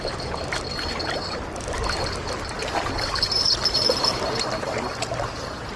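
Sea water washing and lapping against breakwater rocks, with scattered small clicks and a faint high whine that comes and goes.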